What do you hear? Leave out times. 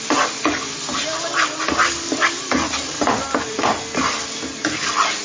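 A wooden spatula scrapes and stirs a thick moong dal paste frying in ghee around a nonstick pan, with a light sizzle. The strokes come in quick, irregular scrapes.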